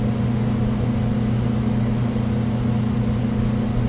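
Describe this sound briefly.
Steady low electrical hum with an even hiss underneath, unchanging throughout.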